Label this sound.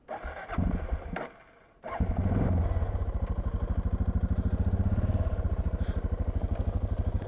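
motorcycle engine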